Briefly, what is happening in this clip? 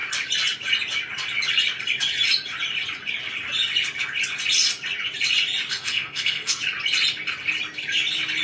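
Budgerigars chattering and chirping continuously, with sharp squawks scattered throughout.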